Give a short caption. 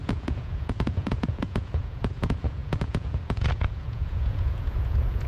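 Wide star mine fireworks barrage: shells launching and bursting in a rapid, unbroken run of bangs, heavy in the low end.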